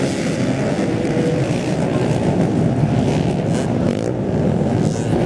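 A large field of dirt bikes running and revving together in a dense, continuous wash of engine noise, as a cross-country race pack sets off from the start.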